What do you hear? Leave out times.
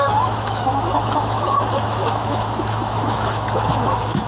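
Hens clucking with short, scattered calls.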